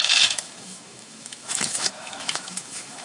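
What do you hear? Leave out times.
Slime being poked and squeezed by fingers close to the microphone, giving irregular small clicks, pops and crinkly rustles.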